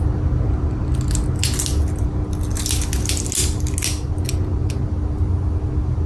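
Steel link bracelet of a Seiko 5 Sports SRPD65K1 watch clinking as the watch is handled and turned over: a scatter of light metallic clicks, with two sharper ones in the middle, over a low steady hum.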